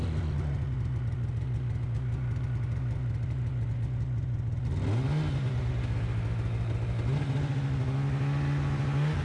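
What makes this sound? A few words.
snowmobile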